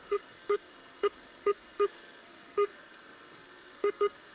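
Metal detector beeping: about ten short, identical low-pitched tones at uneven intervals as its search coil is swept back and forth, signalling a buried metal target beneath the coil.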